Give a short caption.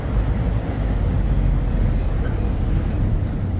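Street traffic noise.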